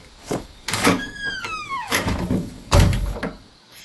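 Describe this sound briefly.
A door creaking open with a falling creak and thudding heavily shut, after several light knocks and clatters of footsteps and gear.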